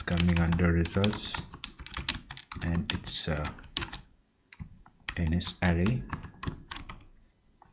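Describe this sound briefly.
Typing on a computer keyboard: quick runs of keystrokes broken by short pauses, as a line of code is entered.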